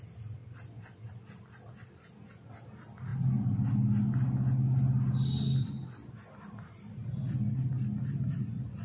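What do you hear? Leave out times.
Blue coloured pencil shading on paper over a clipboard in quick short strokes, a soft fast scratching.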